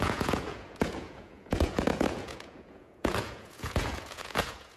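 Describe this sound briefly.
Fireworks display going off.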